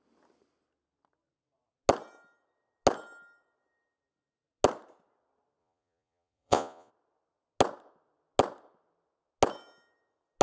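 Glock 17 9mm pistol fired eight times at roughly one-second intervals, each a sharp crack; a short ring lingers after a few of the shots.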